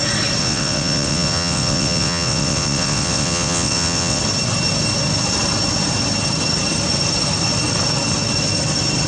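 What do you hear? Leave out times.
Outdoor ambience: a steady high-pitched whine held on one pitch.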